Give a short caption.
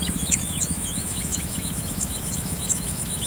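Open grassland ambience: a steady high-pitched insect trill that pauses a few times.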